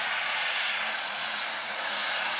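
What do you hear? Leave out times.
Heavy super stock pulling tractor's turbocharged engine running flat out under load on a pull, loud and steady.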